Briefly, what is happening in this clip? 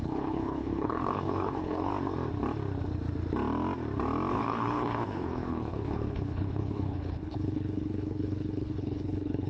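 Rebuilt ATV's engine running under load while riding.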